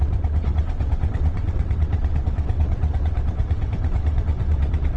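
A fishing boat's engine running steadily, a low, even drone.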